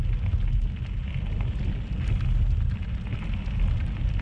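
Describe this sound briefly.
Steady low wind rumble buffeting the microphone of a camera on a moving mountain bike, over the crunch of knobby tyres rolling on a gravel trail.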